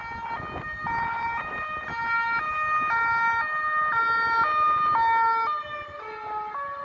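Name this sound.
siren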